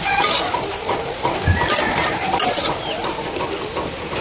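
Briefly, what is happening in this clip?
Chickens clucking.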